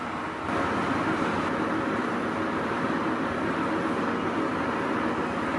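Horizontal boring machine running steadily: a continuous mechanical hum, louder from about half a second in.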